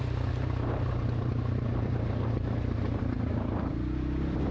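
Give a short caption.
CFMoto 600 ATV's single-cylinder engine running under way on a rough dirt trail, its note rising and falling with the throttle.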